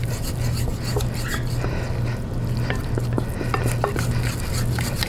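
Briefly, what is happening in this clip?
Wooden spatula stirring and scraping a thick choux-style churros dough around a stainless steel saucepan.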